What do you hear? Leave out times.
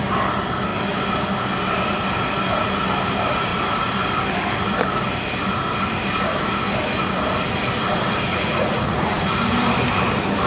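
A train running on the rails near the closed crossing, with high, wavering wheel or brake squeal that cuts in and out.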